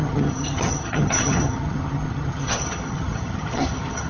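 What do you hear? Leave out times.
A cat playing with a small fabric dragonfly toy on a carpet: scattered soft rustles and light clicks as it bats, grabs and rolls, a few of them sharper than the rest.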